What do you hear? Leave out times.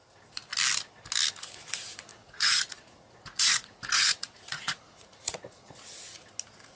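Adhesive tape runner drawn across cardstock in short strokes, about ten of them, each a brief ratcheting rasp, laying glue to mount a paper panel.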